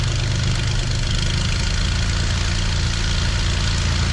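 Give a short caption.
Cessna 182's six-cylinder piston engine and propeller running steadily at low taxi power, heard from outside the cabin.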